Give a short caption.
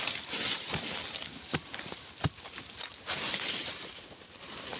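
Digging in dry, crumbly soil.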